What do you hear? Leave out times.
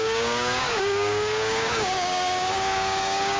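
2008 Yamaha R6 inline-four sportbike engine under hard acceleration.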